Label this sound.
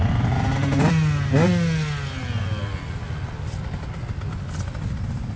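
dirt bike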